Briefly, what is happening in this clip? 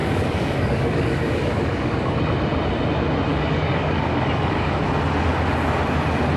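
Passenger train running along the line.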